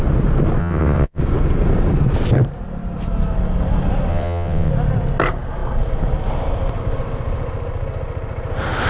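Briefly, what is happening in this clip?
Motorcycle engine running under the rider with wind noise on the camera microphone, the bike slowing to a stop and idling.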